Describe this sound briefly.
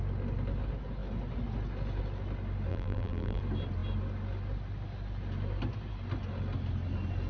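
Hydraulic excavator's diesel engine running steadily as the bucket digs and moves sand, heard from inside the operator's cab.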